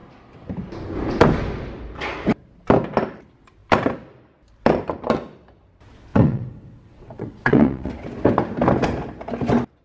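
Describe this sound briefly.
An irregular series of knocks and thuds, about a dozen, some in quick clusters: a metal ski vise and workshop tools being handled on a wooden workbench.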